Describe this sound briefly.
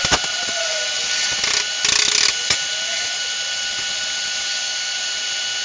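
Hand tools and small metal parts clicking and clinking on a steel diamond-plate bench while an electric motor's casing is put back together, with short runs of ratchet-wrench clicking. The sounds come in scattered clusters.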